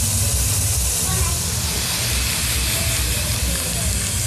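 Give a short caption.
Aerosol spray paint can hissing in long bursts, stopping briefly a few times, as green paint is sprayed onto small metal model parts.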